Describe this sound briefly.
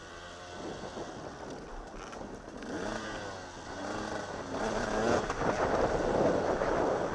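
Dirt bike engine under way, revving up and easing off with the throttle.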